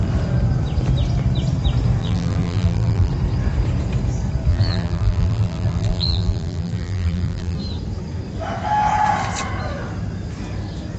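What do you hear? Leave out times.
Birds calling outdoors: scattered short high chirps.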